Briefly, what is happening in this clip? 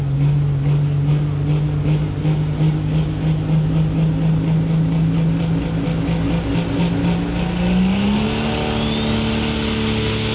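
Pro Stock pulling tractor's turbocharged diesel engine idling.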